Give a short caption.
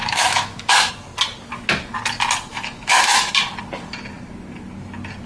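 Handheld price-label gun clicking and clacking as it is worked by hand.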